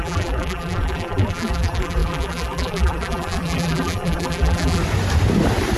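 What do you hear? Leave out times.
Outdoor city ambience.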